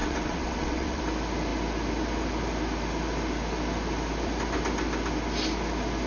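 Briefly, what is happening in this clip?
Steady background hum and hiss.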